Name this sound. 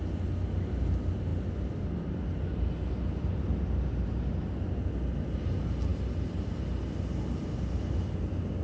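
boat engine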